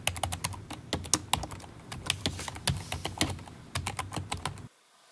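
Typing on a computer keyboard: a quick, irregular stream of key clicks that stops suddenly about four and a half seconds in.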